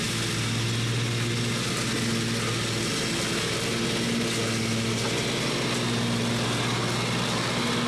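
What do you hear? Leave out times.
John Deere riding lawn tractor's engine running steadily as it mows through brush.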